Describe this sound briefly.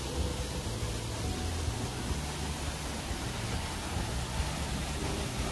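Steady rushing of the Trishuli river's fast-flowing water, an even, unbroken hiss and rumble.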